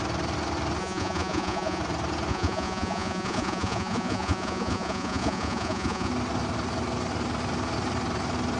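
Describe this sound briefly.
Crawler dozer's diesel engine idling steadily, an even drone that holds the same speed throughout.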